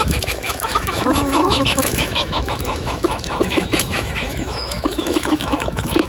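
Domestic hens clucking softly, among scattered faint clicks.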